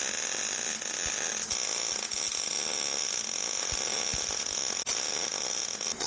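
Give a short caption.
Wire-feed (MIG) welding arc crackling steadily as a bead is laid along the steel truss of a Dana 60 axle.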